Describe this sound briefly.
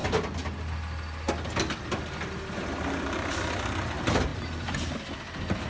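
Autocar ACX garbage truck with a McNeilus ZR automated side-loader arm at work: the engine runs steadily while the arm grips, lifts and dumps plastic waste carts, with many sharp clanks and bangs.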